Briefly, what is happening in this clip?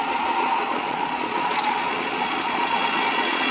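Drill press drilling through a plywood template into steel plate. A few knocks come first.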